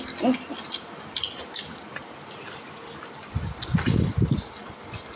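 Small clinks and clicks of spoons and forks on plates during a meal, with quiet chewing. About three and a half seconds in, a brief cluster of low thuds, the loudest sound.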